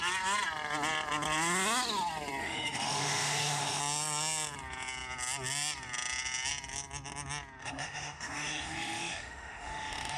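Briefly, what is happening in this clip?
HPI Baja 5B RC buggy's two-stroke petrol engine revving up and down as it is driven, its pitch climbing and dropping again and again with a few steadier stretches in between.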